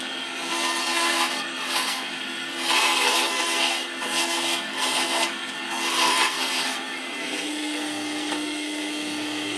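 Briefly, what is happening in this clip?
Wood lathe running with a steady hum while a turning gouge cuts the spinning mahogany blank, giving uneven scraping, shaving noise that swells and fades with each pass.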